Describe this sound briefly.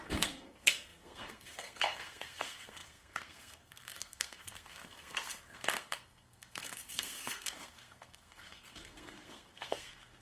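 Packing material crinkling, crumpling and tearing as it is stripped off a new e-bike during unboxing. The sound comes in irregular bursts, with a few sharp clicks among them.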